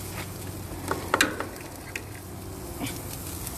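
Food sizzling on a gas grill, with several sharp clinks of metal tongs against the grill grates and a metal grill basket. The loudest clinks come about a second in.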